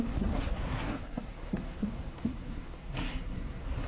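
Marker pen writing on a whiteboard: a string of short, faint strokes as letters and symbols are drawn.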